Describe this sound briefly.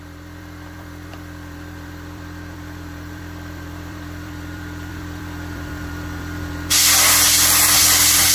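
Compressed-air blow gun blasting dirt and dust out of a chainsaw, in bursts.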